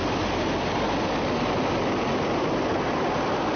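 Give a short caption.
Diesel engines of parked semi-trucks idling: a steady low hum with a broad rumble over it, slowly growing louder.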